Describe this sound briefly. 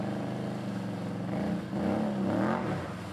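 Can-Am ATV engine revving up and down under heavy load as it churns through deep mud and water.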